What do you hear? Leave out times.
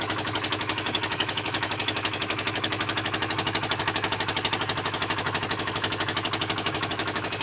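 A small wooden boat's engine running steadily at an even speed.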